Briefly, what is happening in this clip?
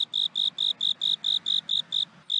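Cricket chirping.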